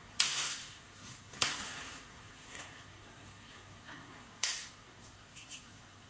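Three sharp clanks of a metal spoon against a steel cooking pot, spaced a second or more apart.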